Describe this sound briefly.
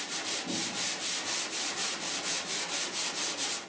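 Hand block sanding of body filler on a truck cab's rear panel with 80-grit paper on a sanding block, taking out 36-grit scratches: steady, rapid back-and-forth scraping strokes.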